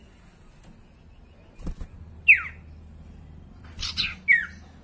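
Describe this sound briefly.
Common iora (sirtu) calling: a few short notes lead into one long steady whistle, the loudest sound. Later come two quick downward-sliding whistles with short notes between them.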